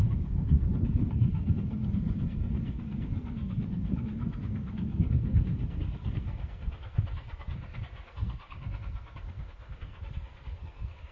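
Steam-hauled train running by, a heavy low rumble that fades away from about halfway through.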